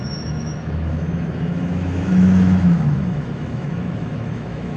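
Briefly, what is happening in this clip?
Inside a MAZ-105 city bus under way: the diesel engine runs steadily under the rumble of the cabin.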